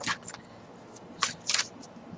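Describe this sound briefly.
Tarot cards being shuffled in the hands: irregular short, crisp snaps and slides of the cards, about seven in all, faint.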